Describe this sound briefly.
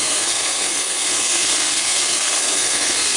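Vegetables sizzling steadily in a hot stainless steel sauté pan as they are stirred with a silicone spatula.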